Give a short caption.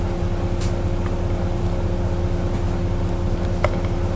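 Bus engine running, heard from inside the cabin.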